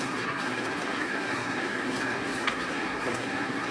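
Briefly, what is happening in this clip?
A thick, creamy crab and spinach dip being stirred in a ceramic bowl with a spatula: soft wet squishing with the odd faint tap of the spatula against the bowl, over a steady low hum.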